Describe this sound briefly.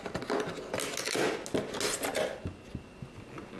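A white paperboard cake box being handled and opened.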